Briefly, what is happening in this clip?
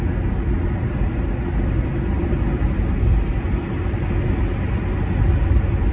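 Steady low rumble of a car travelling at highway speed, mostly tyre and road noise with the engine under it, heard from inside the car.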